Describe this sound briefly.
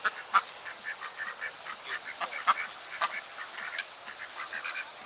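A flock of ducks and American coots crowding for food, a chorus of many short, overlapping quacks and clucks.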